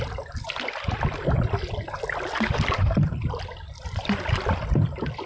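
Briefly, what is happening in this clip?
Water splashing, trickling and gurgling around a small wooden boat paddled along a river, in irregular strokes.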